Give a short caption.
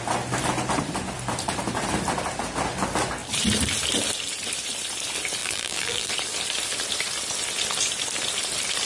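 Hot oil sizzling and crackling around dough pastries frying in a wide pan.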